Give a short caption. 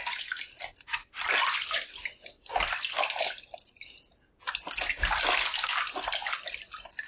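Hands scrubbing fruit and vegetables in a plastic basin of water: irregular splashing and sloshing.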